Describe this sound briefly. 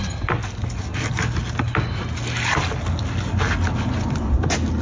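Fillet knife cutting a drum fish fillet away from its rib bones on a bamboo cutting board: irregular small clicks and scrapes as the blade works along and through the ribs.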